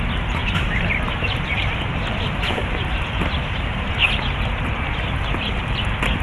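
Small birds chirping in short, scattered high calls, the loudest about four seconds in and near the end, over a steady low background noise of the outdoors.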